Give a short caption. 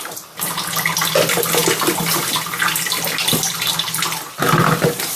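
Kitchen tap running into a stainless steel sink in spells as dishes are rinsed under it.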